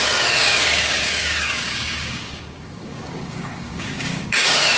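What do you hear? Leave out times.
Angle grinder fitted with a toothed wood-cutting blade, switched on and off several times and cutting through pieces of wood, the motor's whine falling in pitch each time it winds down between bursts.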